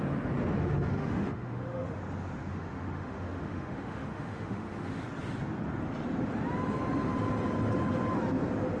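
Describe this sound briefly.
Street noise from trams and traffic.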